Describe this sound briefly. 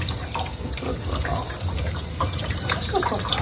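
Kitchen faucet running a thin stream into a stainless steel sink and over a wet puppy's fur, with splashing and dripping.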